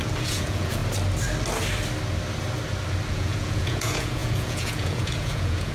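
Handling noises over a steady low hum: a few brushing scuffs and a sharper click about four seconds in, as a gloved hand moves a rubber fuel line and wipes the mower engine with a rag.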